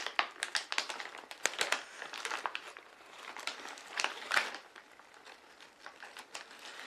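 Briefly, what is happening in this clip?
A large foil chip bag crinkling as it is handled and a hand works down inside it, in irregular bursts of crackling rustle.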